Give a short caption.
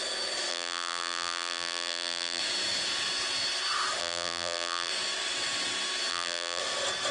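Power tool driving a rotary wire wheel, scrubbing rust off small steel parts clamped in a vise.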